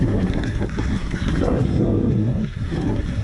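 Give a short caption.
Helmet-camera ride sound of a Santa Cruz Bronson mountain bike descending rocky singletrack.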